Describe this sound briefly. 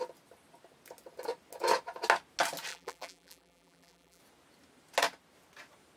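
Power cords and an AC adapter being unwrapped and handled.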